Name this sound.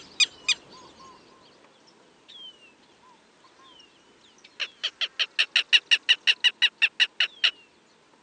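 lapwing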